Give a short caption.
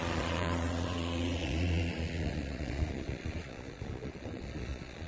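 Articulated city bus driving past close by.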